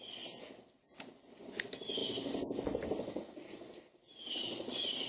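Female northern cardinal pecking and rummaging through seeds and nuts in a feeder tray right at the microphone: a scratchy crunching with sharp clicks, broken by a short pause about three and a half seconds in, with a few short high chirps.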